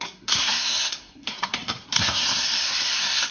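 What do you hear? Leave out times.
Cordless impact wrench (rattle gun) undoing 19 mm wheel nuts on a truck's front hub, running in three bursts.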